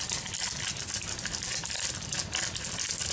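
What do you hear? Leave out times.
Crinkly rustling and small clicks of card-making supplies being handled.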